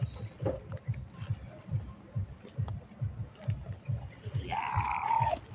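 A young goat bleats once near the end, a call of about a second, over faint insect chirping and soft low thumps.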